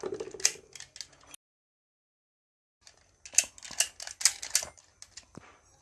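Hard plastic clicking and clattering as the DX Gosei Tiger toy is handled and its parts are moved. Quick runs of sharp clicks come at the start and again past the middle, with about a second and a half of dead silence between them.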